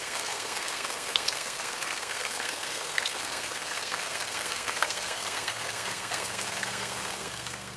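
Garden rock waterfall splashing: a steady rush of falling water full of small droplet patters. It fades near the end, as a faint low steady hum comes in.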